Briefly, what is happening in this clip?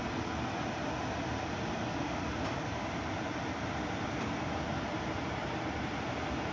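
Automatic railway coach washing plant in operation: a steady, unbroken rush of water spray and running machinery as passenger coaches pass through the washer.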